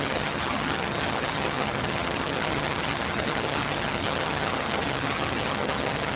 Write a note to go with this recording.
static hum of the pump distributing water for the fountains around the pond then moving a bit to catch the burst of artificial waterfall.